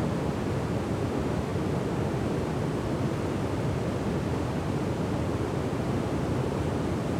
Willow River State Park - Top of Dam
Recorded from the top of the new dam at Willow River State Park
Wisconsin, United States, 23 March, ~13:00